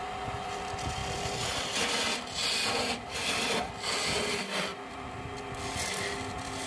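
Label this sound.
wood lathe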